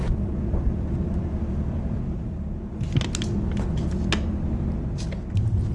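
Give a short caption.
Liquid cleaner poured from a bottle onto wet sponges in a plastic tub.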